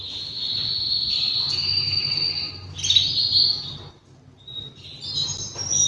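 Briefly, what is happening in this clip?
Male canary singing: short chirping phrases in quick succession.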